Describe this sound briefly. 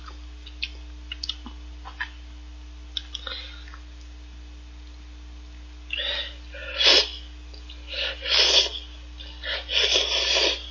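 A person slurping hot instant noodles off chopsticks.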